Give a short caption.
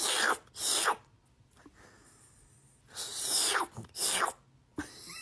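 A person sneezing over and over, about ten short, sharp sneezes at uneven gaps.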